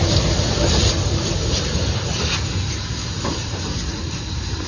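Heritage steam-hauled passenger train running on the rails, heard from aboard a carriage: a steady low rumble with a hiss and a few sharp clicks of the wheels, gradually getting quieter.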